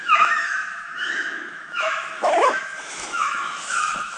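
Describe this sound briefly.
American foxhound baying.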